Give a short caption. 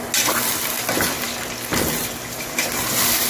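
Eggs frying in hot oil in a metal pot, a steady sizzle, while they are stirred.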